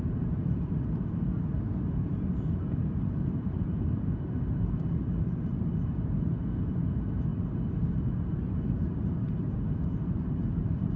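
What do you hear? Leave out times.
Steady in-cabin drone of a Boeing 737-800 in flight, its CFM56 turbofan engines and the airflow over the fuselage making a deep, even rumble with a faint thin whine running through it.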